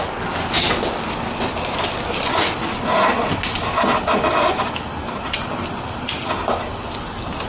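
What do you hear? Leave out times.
Gloved hands handling a motorcycle's brake fluid reservoir and its bent mounting bracket at the handlebar: quiet, scattered small clicks and taps of parts, with light rustling of gloves and sleeve.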